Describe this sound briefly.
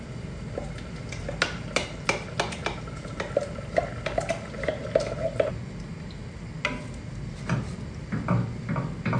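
Cooking at a stovetop: a metal spoon clicking and scraping against a can and a stainless steel pot, with wet stirring sounds in the pot.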